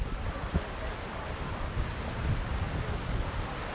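Wind buffeting the microphone in an irregular low rumble, over the steady wash of sea waves.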